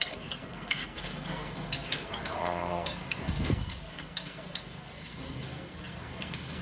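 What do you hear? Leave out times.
Scattered light clinks and taps of china plates, a soup bowl and a spoon while someone eats at a table, over a low steady hum.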